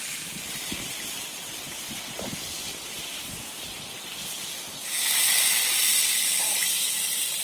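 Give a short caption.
Oil poured from a clay jug into an aluminium frying pan.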